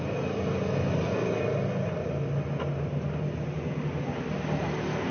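Gas welding torch hissing steadily while welding a chrome exhaust muffler joint with filler rod, over a low steady hum.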